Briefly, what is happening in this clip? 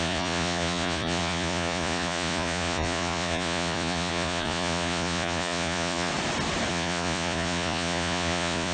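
Waterfall: a steady rush of river water cascading over rock ledges into pools.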